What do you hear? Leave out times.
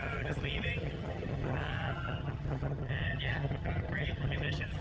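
Strong wind buffeting the camera microphone on a sailboat under way, a loud, steady low rumble with voices talking over it.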